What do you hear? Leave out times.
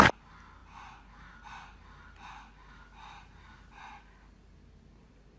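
A pug sneezing or snorting: a few loud bursts.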